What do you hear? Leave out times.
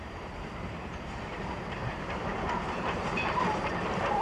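Baldwin 2-8-2 steam locomotive and its passenger train passing close by.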